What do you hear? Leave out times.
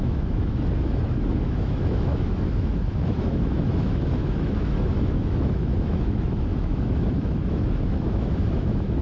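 Steady low rumble of wind buffeting a camera microphone on a moving car, mixed with road noise.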